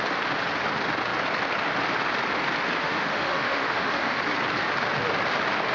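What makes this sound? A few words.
audience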